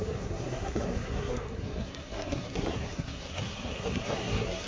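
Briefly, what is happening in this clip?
Wind buffeting an action camera's microphone as a snowboarder rides through powder snow: a loud, steady rush that swells now and then.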